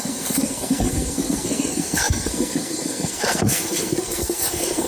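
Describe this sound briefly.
Water from a yard hydrant pouring into a plastic poultry waterer.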